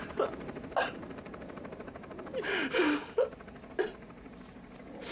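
A man crying: short, uneven gasping sobs and sniffling breaths, about seven in all, the strongest near the start.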